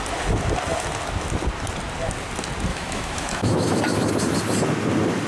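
Wind rumbling on the microphone, with scattered low thumps. It gets abruptly louder and fuller about three and a half seconds in.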